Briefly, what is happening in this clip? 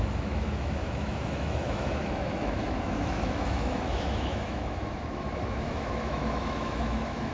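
Low rumble of a large passing vehicle.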